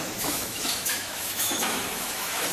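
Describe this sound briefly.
Automatic carton erector running, opening and folding cardboard boxes: continuous machine clatter with frequent sharp clacks from its moving arms and pneumatic parts.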